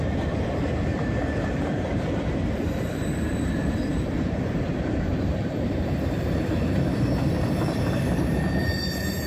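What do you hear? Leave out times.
Freight cars rolling past close by: a steady rumble of steel wheels on the rails.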